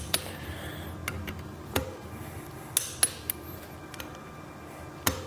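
Scattered sharp metallic clicks and clinks of a torque wrench and socket working the rotor's Torx bolts, each bolt being torqued down in turn.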